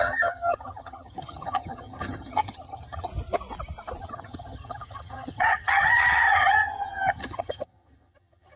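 Game-fowl chickens calling: short clucks and calls at the start, quieter clucking through the middle, then a rooster crows once, a long loud call beginning about five and a half seconds in.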